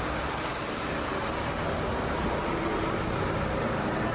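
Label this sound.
traffic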